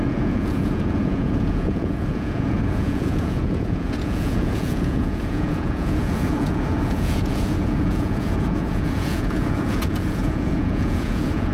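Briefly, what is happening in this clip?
Steady low-pitched noise with a few faint clicks.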